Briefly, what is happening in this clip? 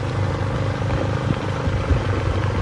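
A vehicle engine running steadily on the road, a low rumble with a faint steady hum above it, and wind on the microphone.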